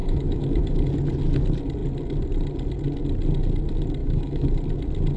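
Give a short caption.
Wind buffeting the microphone of a camera mounted on a moving bicycle, together with tyre rumble on asphalt: a steady low rumble with faint scattered ticks.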